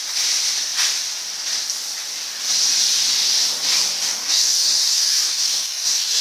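Water spraying from a garden hose over a wet dog and onto a concrete floor: a steady hiss that grows louder about two seconds in.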